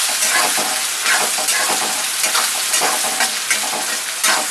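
Chopped onion sizzling in hot oil in a steel kadhai, stirred with a metal spatula that scrapes and clinks against the pan at irregular intervals.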